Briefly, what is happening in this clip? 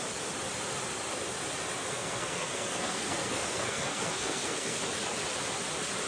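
Pressure-washer jet rinsing wheel cleaner off an alloy wheel.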